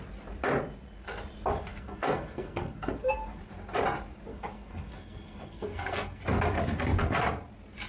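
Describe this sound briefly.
Knocks and clunks of a loose plywood cupboard door being handled and worked off its hinges with a screwdriver.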